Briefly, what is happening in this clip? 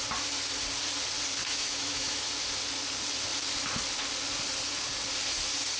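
Diced onion and peppers sizzling steadily as they fry in oil in a frying pan, turned over with metal tongs that click against the pan a few times.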